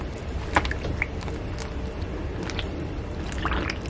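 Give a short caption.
A hand pressing stacked, dye-soaked paper down into onion-skin dye in a glass baking dish: a few faint, scattered wet squishes and light taps over a low steady hum.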